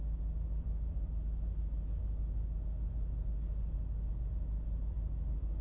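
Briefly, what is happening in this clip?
1948 Mercury's 239 cubic inch flathead V8 running steadily as the car cruises, a low, even rumble with road noise under it.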